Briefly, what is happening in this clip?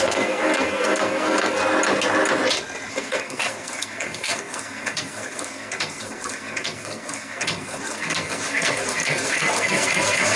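Brother PR1055X ten-needle embroidery machine stitching out a design.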